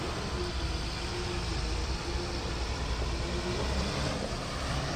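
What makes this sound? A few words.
diesel engine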